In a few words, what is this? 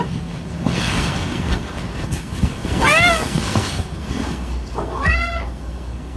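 cat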